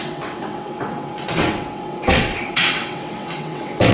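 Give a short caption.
Kitchen knife chopping ginger on a plastic cutting board in light, regular strokes.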